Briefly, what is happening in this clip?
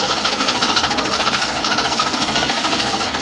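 Hand-cranked 1908 35mm film projector running with a steady, fast mechanical clatter as its intermittent movement pulls the film through the gate.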